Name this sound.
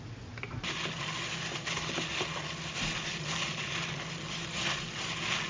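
plastic glove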